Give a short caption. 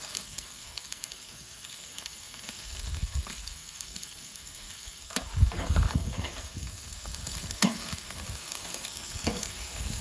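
Food sizzling as it cooks: a steady high hiss with scattered small clicks and pops.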